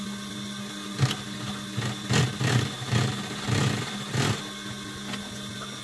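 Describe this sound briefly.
Industrial sewing machine, its motor humming steadily, with several short runs of stitching.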